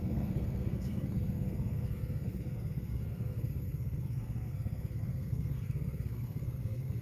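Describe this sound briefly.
A steady low rumble.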